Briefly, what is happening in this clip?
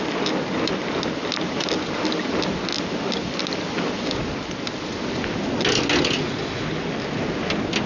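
Carrera Hellcat mountain bike rolling over a rough path.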